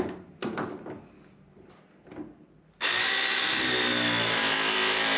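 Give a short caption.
A few handling clicks and knocks.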